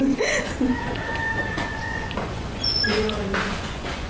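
A rooster crowing, with one long, steady held note starting about a second in.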